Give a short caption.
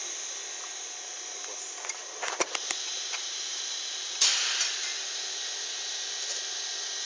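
Steady whirring of running factory machinery, with several sharp metallic clicks and knocks as metal frame pieces are fitted together by hand.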